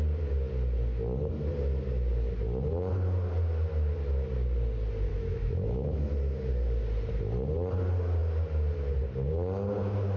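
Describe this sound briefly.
Ford Fiesta 1.0 EcoBoost three-cylinder engine through a non-resonated Cobra cat-back exhaust, with a loud, deep tone.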